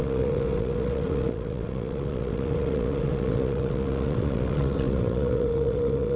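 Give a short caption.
A woodshop machine's electric motor running steadily, with a constant hum over a rushing noise.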